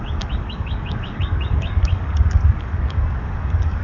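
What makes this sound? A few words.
bird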